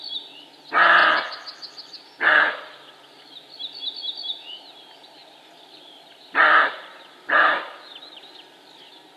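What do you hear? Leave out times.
Roe deer buck barking: about seven short, loud barks at irregular intervals.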